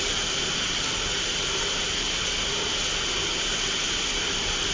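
Steady hiss of the recording's background noise, even throughout, with a faint high whine.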